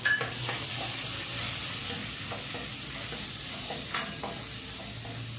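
Grated garlic, ginger and green chilli sizzling in hot oil in a stainless steel kadai, being fried for a tadka, while a steel ladle stirs and clinks against the pan several times.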